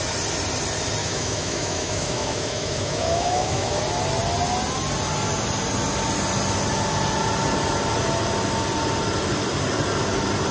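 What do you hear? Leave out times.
Steady mechanical running noise with a hiss and a faint whine, as of a Studer S40 universal cylindrical grinder running under power.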